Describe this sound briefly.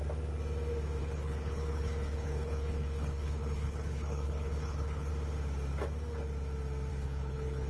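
GEHL 4840 skid steer's diesel engine running steadily, being run after fuel and hydraulic filter changes to purge air from the system. The loader arms are cycled up and down, and the engine note shifts briefly several times as the hydraulics are worked.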